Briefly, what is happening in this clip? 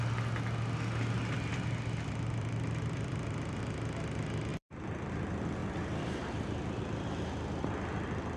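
Motor vehicle engines running at a roadside stop over outdoor background noise, broken by a few abrupt short dropouts.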